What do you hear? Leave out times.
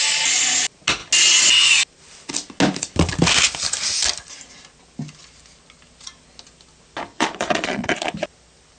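PC parts being unboxed and handled by hand on a desk. A cardboard CPU box is opened and parts and packaging are picked up and set down, giving scattered taps, clicks and light knocks, with a few stretches of rustling from packaging and foam.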